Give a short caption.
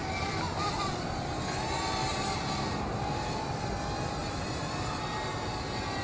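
WL Toys Q242G micro quadcopter in flight, its motors and propellers making a steady whine whose pitch wavers up and down with the throttle.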